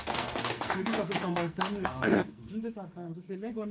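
A man speaking at close range into the microphones. His words were not transcribed, likely because he is talking in a local language. He speaks loudly for the first two and a half seconds, then more quietly.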